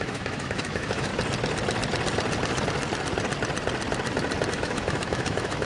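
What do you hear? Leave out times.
Early Yanmar K4 single-cylinder diesel stationary engine with spoked flywheels running steadily, with a rapid, even firing beat.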